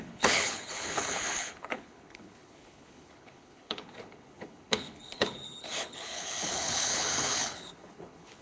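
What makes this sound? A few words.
power drill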